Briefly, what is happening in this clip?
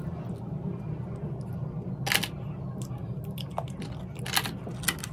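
Sea snail shells clicking and clinking against one another as they are picked by hand from a pile: a run of small sharp clicks.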